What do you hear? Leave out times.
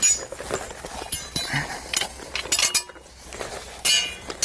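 Painted metal dome struts clinking and knocking together as they are laid down on the ground, in an irregular run of sharp clinks.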